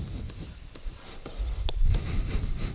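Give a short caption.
A stylus writing on a tablet screen.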